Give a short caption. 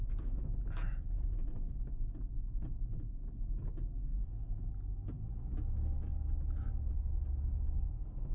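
Heavily loaded van driving, heard from inside the cabin: a steady low engine and road rumble with scattered light clicks and rattles.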